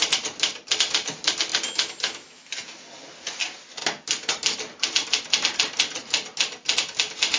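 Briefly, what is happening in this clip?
1982 Brother Accord 10 (JP7) portable manual typewriter being typed on steadily, a fast run of key strikes clacking.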